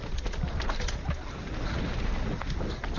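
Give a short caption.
Mountain bike descending a rough dirt trail at speed, heard from a helmet-mounted camera: heavy wind buffeting on the microphone over tyres skidding and crunching on dirt and rocks, with frequent sharp clicks and knocks as the bike clatters over bumps.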